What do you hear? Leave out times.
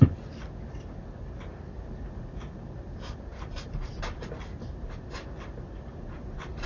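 Pen scratching on paper in short, irregular strokes while someone writes by hand.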